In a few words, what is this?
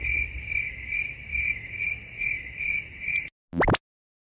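cricket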